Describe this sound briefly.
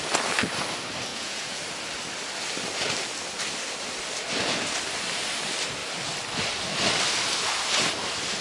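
Continuous hiss of a rider sliding and turning through soft powder snow, mixed with wind rushing over the microphone.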